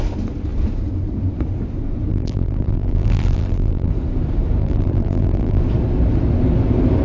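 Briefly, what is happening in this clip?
Airliner cabin noise on the approach: a steady low rumble of engines and airflow.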